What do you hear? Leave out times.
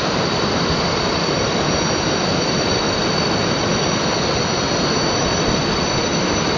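Steady rushing of river rapids.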